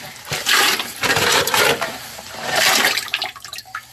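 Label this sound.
water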